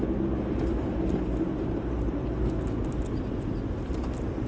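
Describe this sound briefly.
Car driving slowly: a steady low engine hum with road noise.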